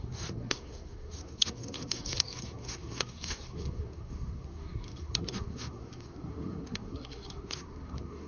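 Fingers and fingernails picking and scratching at a paper seal sticker on a cardboard box, making irregular sharp clicks and scrapes. A steady low rumble runs underneath.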